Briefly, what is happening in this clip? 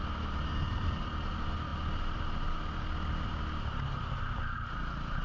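Rental kart's 14 hp engine running steadily at low-to-moderate revs, with little change in pitch or loudness.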